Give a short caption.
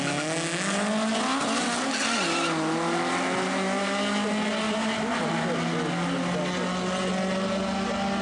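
Drag-race cars' engines revving hard and accelerating down the strip, the pitch repeatedly climbing and dropping through the gears, with tyre squeal from the launch and burnout.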